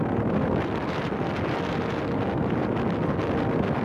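Steady wind buffeting the microphone, with the continuous drone of a cargo ship's engine underneath.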